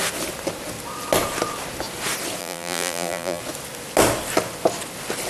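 Bread dough being kneaded by hand on a table top: soft pressing and rubbing, with two sharp slaps as the dough is thrown down, about a second in and a louder one about four seconds in. The dough no longer sticks to the surface.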